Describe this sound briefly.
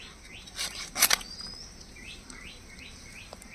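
A scalded duck being cut on a fixed curved boti blade.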